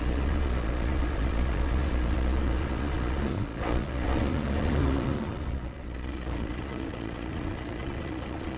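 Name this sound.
bus engine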